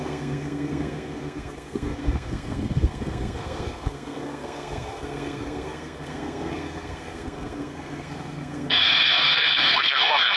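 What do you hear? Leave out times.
Quansheng UV-K5(8) handheld radio receiving railway-band traffic through its small speaker.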